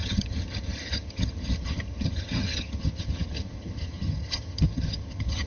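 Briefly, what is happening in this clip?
Close-up handling noises from nail-art work.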